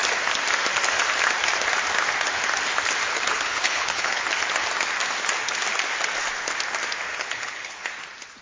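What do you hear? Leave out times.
Concert-hall audience applauding.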